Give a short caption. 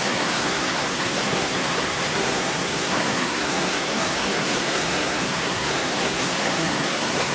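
Steady, loud rush of a rocky forest stream cascading over boulders in a small waterfall.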